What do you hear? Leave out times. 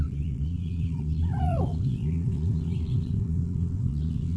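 Puppies whining: two short high calls.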